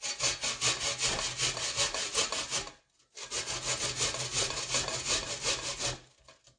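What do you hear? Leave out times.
Onion being rubbed up and down a stainless steel box grater over a glass bowl.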